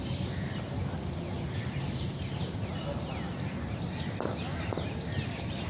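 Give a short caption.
Birds chirping over a steady low outdoor rumble.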